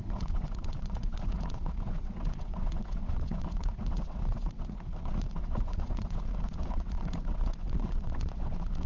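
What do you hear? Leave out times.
Steady low rumble of wind buffeting the microphone of a bike-mounted camera in motion, over the noise of tyres rolling and rattling on a gravel trail.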